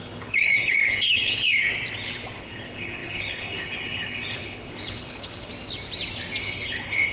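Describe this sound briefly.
Songbirds chirping.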